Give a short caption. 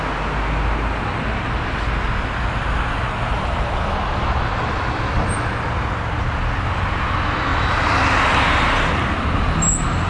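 Road traffic noise.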